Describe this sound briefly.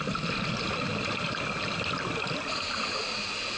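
Underwater breathing through a scuba regulator: long rumbling bursts of exhaled bubbles alternate with short hissing inhalations, about four slow breaths in all.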